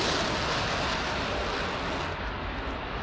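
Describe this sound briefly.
Rocket motor of an Evolved Sea Sparrow Missile just launched from a ship's deck launcher: a loud, steady rushing noise that slowly thins and fades in its upper range as the missile climbs away.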